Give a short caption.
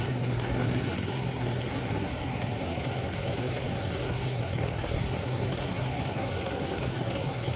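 Mahindra Yuvo tractor's diesel engine running steadily at low speed while its hydraulics tip the trailer and dump its load of soil.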